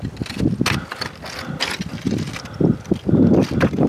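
Irregular light clicks and knocks over a faint background, with a few louder rushes of noise near the end.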